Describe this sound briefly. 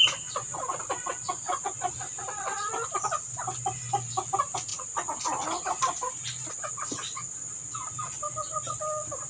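A flock of ayam kampung (native Indonesian chickens), hens and roosters, clucking and calling.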